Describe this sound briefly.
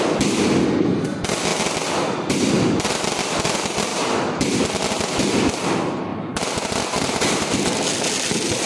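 Fireworks going off one after another.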